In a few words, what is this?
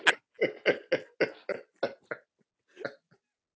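laughter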